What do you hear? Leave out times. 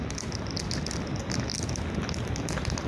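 Small campfire of thin dry sticks crackling as it burns.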